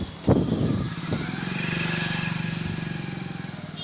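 A motor vehicle's engine passing by, swelling to the middle and then fading, after two sharp knocks near the start.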